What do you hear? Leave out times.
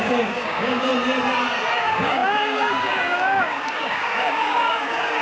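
Spectators shouting and cheering on racing horses, many voices overlapping.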